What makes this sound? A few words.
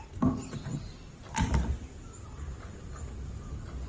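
water drips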